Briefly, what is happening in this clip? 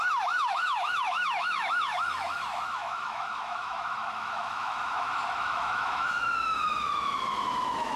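Fire truck sirens on a code 3 response. First a slow wail gliding down and back up over a diesel engine's low rumble.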